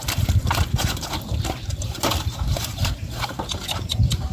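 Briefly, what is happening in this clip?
Hands splashing and scooping in shallow muddy water, with water pouring back off them in irregular splashes, drips and sloshes.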